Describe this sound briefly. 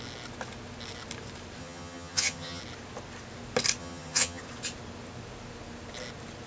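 Scattered light clicks and taps, some in quick clusters, from a sewn book block with thin wooden boards being handled and set down on a workbench.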